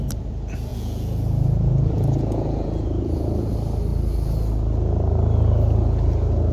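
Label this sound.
vehicle engine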